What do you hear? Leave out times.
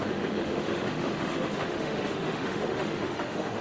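Freight cars of a long CN train rolling past: a steady rumble of steel wheels on rail with frequent clacks as the wheels cross rail joints.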